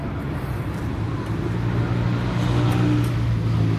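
A motor vehicle's engine running with a low steady hum that grows louder over the first three seconds, as if approaching or passing.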